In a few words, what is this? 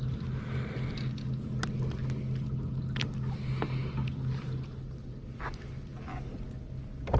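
trolling motor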